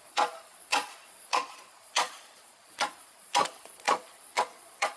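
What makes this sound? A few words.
machete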